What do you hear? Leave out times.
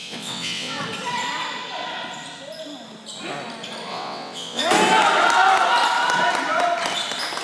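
Basketball bouncing on a hardwood gym floor amid the voices of players and spectators, echoing in the hall.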